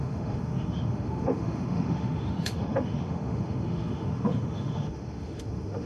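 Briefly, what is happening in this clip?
A piece of cardboard being handled and lit to make smoke: a few scattered faint clicks and crackles.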